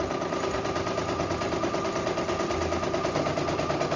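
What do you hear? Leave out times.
CNY E900 portable embroidery machine stitching out a design: the needle runs in a fast, even clatter over a steady mechanical hum as the hoop carriage moves the fabric.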